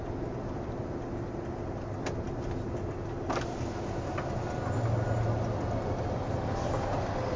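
Diesel engine of a rigid tipper lorry running steadily at low road speed, heard from inside the cab, with two sharp knocks or rattles between about one and a half and three and a half seconds in. The engine note grows slightly louder about four and a half seconds in.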